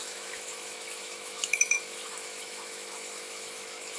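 Steady hum and water sound of running aquarium equipment, with a quick run of small ringing clinks about two seconds in as a glass CO2 diffuser is taken apart by hand.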